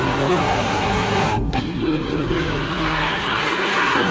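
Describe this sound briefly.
Hennessey HPE850 Chevrolet Camaro ZL1 1LE's supercharged 6.2-litre V8 under hard acceleration, its note rising in pitch through several gears with a break at each upshift.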